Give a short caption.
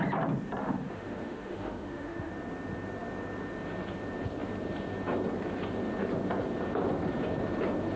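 Scattered knocks and bumps.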